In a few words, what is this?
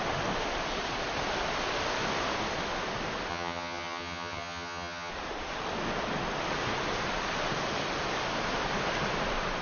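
ocean waves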